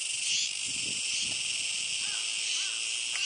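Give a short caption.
A loud chorus of Kuroiwa tsukutsuku cicadas (Meimuna kuroiwae) singing.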